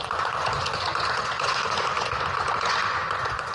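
Scattered clapping by a few people: a quick run of uneven claps that starts just after the beginning, builds, and dies away near the end.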